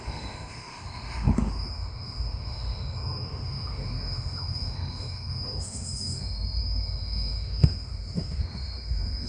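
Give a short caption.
Insects trilling steadily at a high pitch, a continuous night chorus. Now and then there are sharp clicks and low rumbles from the phone being handled.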